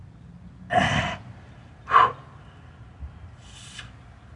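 A man's hard breathing under strain, holding a heavy kettlebell overhead while levering a sledgehammer: a half-second breath about a second in, a short sharp one about two seconds in, and a fainter hissing one near the end.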